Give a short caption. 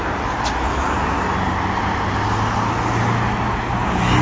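Cars accelerating onto a dual carriageway over a steady rush of traffic and tyre noise.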